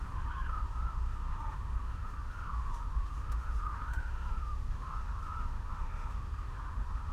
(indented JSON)
{
  "title": "Black hooded cranes from 200m 흑두루미 - Black hooded cranes from 200m 훅두루미",
  "date": "2020-01-25 12:30:00",
  "description": "migratory birds gather and socialize in post harvest rice fields...distant sounds of surrounding human activity...",
  "latitude": "34.88",
  "longitude": "127.51",
  "altitude": "4",
  "timezone": "Asia/Seoul"
}